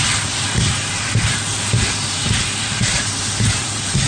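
Vegetables sizzling in a hot wok as they are tossed with two wooden spatulas, with a steady rhythm of low knocks from the spatulas, nearly two a second. The seasoning sauces are being stirred through the stir-fry.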